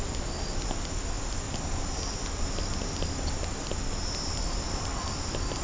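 Crickets trilling steadily in a high-pitched band over a low hum, with faint ticks at an even pace.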